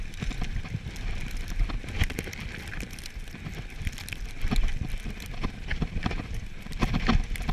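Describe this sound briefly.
Mountain bike riding fast down a snowy, rocky trail: tyres crunching over snow and stones, with a constant rattle and frequent knocks through the bike. Under it runs a low rumble of wind buffeting the onboard camera's microphone.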